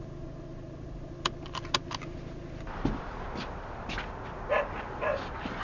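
A few sharp clicks, like a car door latch, over the steady low hum of a parked car's cabin. Then, in open outdoor air, light steps and three short barks.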